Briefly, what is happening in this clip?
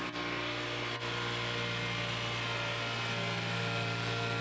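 A paramotor's engine and propeller droning as it flies low overhead, a steady hum made of several tones.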